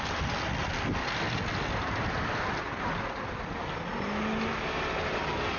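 A car drives past about three and a half to five and a half seconds in, over steady wind rumble on the microphone.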